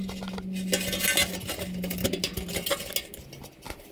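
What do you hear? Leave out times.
Metal dryer parts and hand tools clinking and clattering as they are handled, in irregular knocks and clicks.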